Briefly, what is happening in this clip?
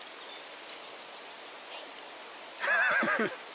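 Shallow river running steadily over rocks, with a hand splashing lightly in the water.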